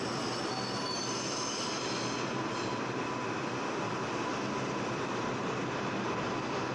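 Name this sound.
subway train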